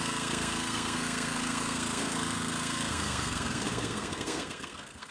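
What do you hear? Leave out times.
Ride-on 7¼-inch gauge miniature train running with a steady mechanical drone.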